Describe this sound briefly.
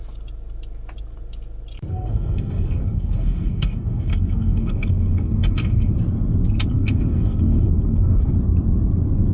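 A car heard from inside the cabin, idling with a steady low hum.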